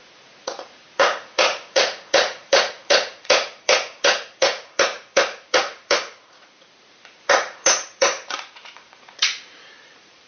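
Hammer striking a steel punch to drive a pin out of a shaft in a lathe's feed gearbox: sharp, ringing metallic taps. After a single tap or two comes a steady run of about fourteen taps at roughly three a second, then after a pause a few more.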